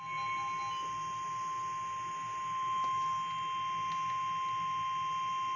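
NOAA Weather Radio 1050 Hz warning alarm tone: one long, steady, high single-pitched alert tone announcing a severe thunderstorm warning, with a few short beeps in the first second.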